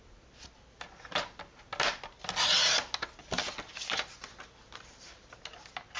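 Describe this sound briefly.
Sliding-blade paper trimmer cutting cardstock: clicks and knocks as the cardstock and the trimmer are handled.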